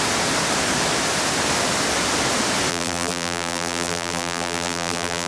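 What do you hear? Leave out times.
Steady, unbroken rush of falling water from Hirayu Falls, a tall plunge waterfall, mixed with the rocky stream below it.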